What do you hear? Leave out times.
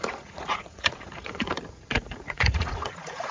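Shallow rainwater sloshing and splashing as it is stirred, with sharp clicks of hard plastic toys knocking together.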